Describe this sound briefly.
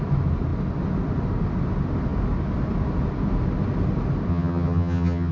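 Car driving through city traffic.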